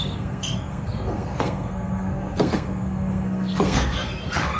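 A kitchen knife chopping vegetables, striking the cutting board in about five separate knocks roughly a second apart, over a steady low hum.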